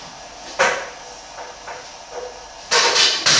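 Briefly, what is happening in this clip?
A few sharp knocks and clicks over a steady faint hiss.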